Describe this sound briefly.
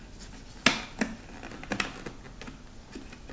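Sharp plastic clicks and small knocks from the visor pivot mechanism of a full-face motorcycle helmet as it is worked loose by hand, a few clicks in all.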